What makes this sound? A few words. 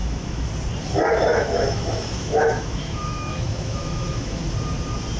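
reversing alarm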